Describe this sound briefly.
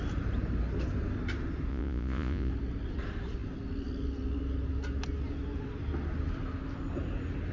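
Street traffic ambience: a steady rumble of cars on the road alongside.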